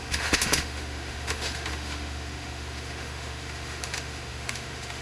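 Steady low machinery hum with a faint steady whine above it, broken by a few light clicks and knocks, mostly about half a second in.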